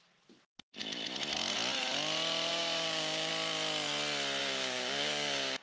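Husqvarna chainsaw starting loud about half a second in, revving up and running at high revs with slight dips in pitch, as in a test cut into wood with a freshly sharpened chain and dressed bar. The sound stops abruptly near the end.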